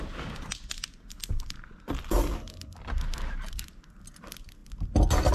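Wood campfire crackling and popping, with many sharp snaps. Two louder bursts of noise come about two and five seconds in.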